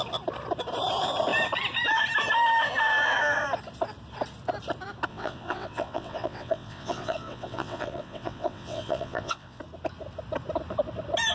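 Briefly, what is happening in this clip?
Chickens clucking throughout, with short high calls now and then.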